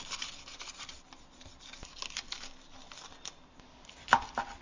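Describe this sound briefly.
Hot oil in a turkey fryer pot sizzling steadily.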